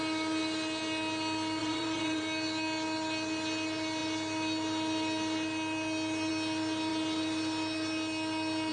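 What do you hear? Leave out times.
CNC router spindle running with a steady whine while a small end mill mills an inlay pocket into a handle blank.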